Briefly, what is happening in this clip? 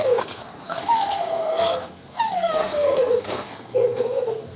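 Georgian shepherd dog whining, about six short whines, several sliding down in pitch, while it digs into a heap of loose soil, with scratching and scattering of earth between the whines.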